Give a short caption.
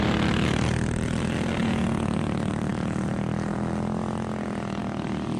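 Several small go-kart engines racing together, a continuous drone whose pitch rises and falls as the karts accelerate and let off.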